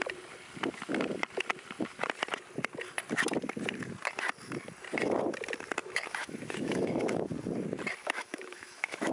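Ice skates gliding on thin, clear lake ice, which answers with many sharp clicks and ringing chirps as the sheet flexes and cracks under the skaters' weight. A few longer scraping swishes of skate strokes come and go.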